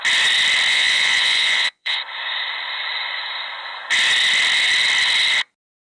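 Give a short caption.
Snake hissing.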